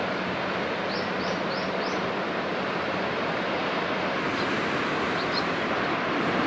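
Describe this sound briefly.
Steady noise of a large cruise ship passing close, with a low machinery hum under it. A small bird chirps in short quick notes.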